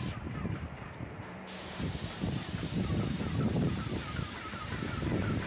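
Graco airless paint sprayer spraying from a gun on an extension pole: a steady hiss that cuts out about half a second in as the trigger is released, and starts again just under two seconds in.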